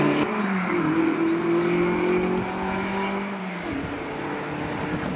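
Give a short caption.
Rally cars driving past one after another at speed, their engines revving up and falling back through gear changes. It comes in several short clips with abrupt cuts between cars.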